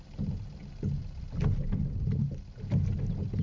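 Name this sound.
fish on kayak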